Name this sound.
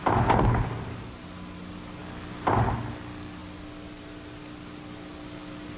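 tennis ball hit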